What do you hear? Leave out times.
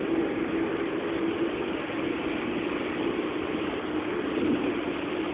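Motor vehicle engine running steadily with road and wind noise, heard from inside the moving vehicle: an even, unbroken drone with a low hum throughout.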